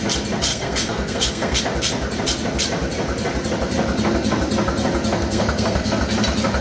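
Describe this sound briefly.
Steady, evenly pulsing drone of heavy forge-shop machinery running throughout.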